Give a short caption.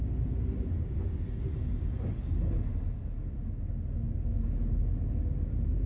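Low engine and road rumble of a city bus, heard inside the cabin.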